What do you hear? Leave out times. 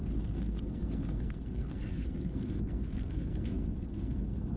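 Steady low rumble of an airliner's engines and airflow heard inside the passenger cabin, with a few faint clicks.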